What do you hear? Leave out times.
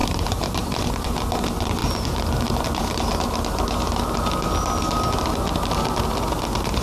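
Rapid, continuous fingertip tapping on a small hard handheld object, a dense run of light clicks.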